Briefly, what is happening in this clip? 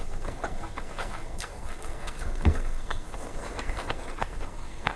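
Wet chewing and mouth smacking while eating rice and curry by hand, with irregular sticky clicks and squelches of fingers mixing the rice.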